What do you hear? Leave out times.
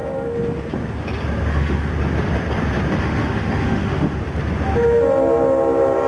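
Freight box cars rolling past with steady wheel-on-rail noise.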